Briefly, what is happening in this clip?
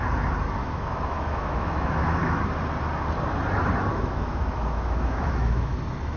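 Car driving along a road, heard from inside.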